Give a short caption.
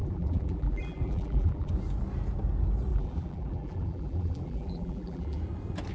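Inside a moving Chrysler car: steady low engine and road rumble.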